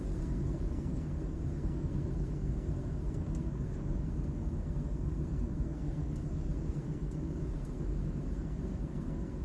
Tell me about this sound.
Soundscapes > Indoors
VEHInt-Samsung Galaxy Smartphone, CU Truck, Driving, Speeding Nicholas Judy TDC
A truck driving and speeding. Interior perspective
drive, interior, truck, Phone-recording, speed